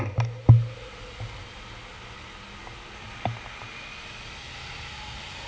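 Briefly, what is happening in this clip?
Sharp knocks and rattles on a handlebar-mounted action camera as the bicycle is shifted while stopped.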